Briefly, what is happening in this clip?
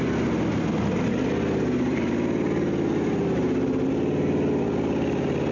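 Lifted Chevy mud truck's engine running hard under load as it pushes through deep floodwater.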